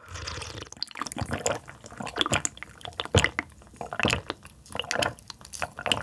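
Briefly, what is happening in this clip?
Close-miked liquid sounds from a glass of grapefruit ade, with many small irregular clicks and splashes throughout.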